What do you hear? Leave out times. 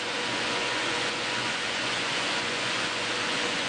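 Christ Varius rollover car wash's blower dryer fans running: loud rushing air with a steady whine.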